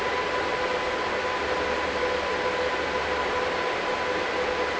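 Cooling fans of a powered-up GPU mining rig, its four large front case fans and graphics card fans, running at full speed: a steady, even rush of air with a steady whine on top. All of the newly built rig's parts have come on.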